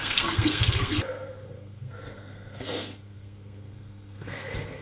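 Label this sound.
water tap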